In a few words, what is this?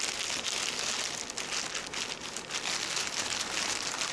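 plastic gloves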